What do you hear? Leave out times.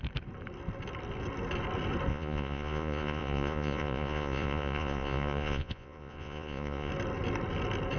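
Road bike rolling at speed on asphalt: steady rushing of wind over a handlebar-mounted camera mixed with tyre roar and a constant hum.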